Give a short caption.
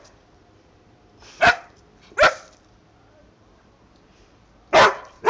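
Rough collies barking in play: sharp single barks, about eleven in all.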